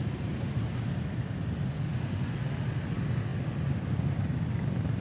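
Steady low rumble of many motorcycle engines crawling along together in a convoy.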